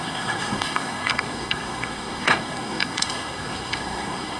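Plastic and metal eyeshadow compacts clicking as they are handled. There are a few light ticks, then one sharp click about two and a half seconds in, and a quick double click just after three seconds.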